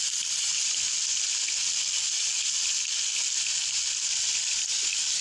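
Pork ribs sizzling steadily in hot oil in a frying pan as they brown, a constant hiss.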